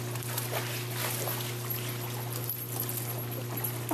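Dogs paddling and splashing in a swimming pool, with scattered small splashes over a steady low hum.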